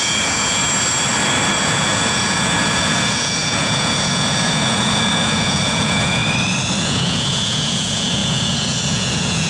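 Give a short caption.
Morane-Saulnier MS.760 Paris jet taxiing, its twin Turbomeca Marboré turbojets giving a high whine over a low rumble.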